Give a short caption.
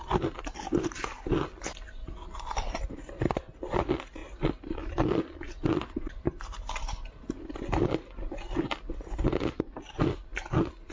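Close-miked crunching of ice cubes and shaved ice being bitten and chewed, a continuous run of sharp, irregular crackles.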